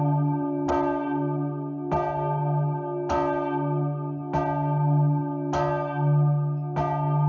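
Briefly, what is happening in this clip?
The large church bell "Maria", swung by hand on a rope.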